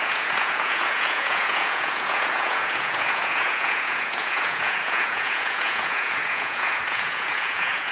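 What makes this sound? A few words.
audience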